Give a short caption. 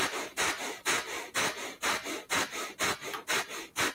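Breath of fire.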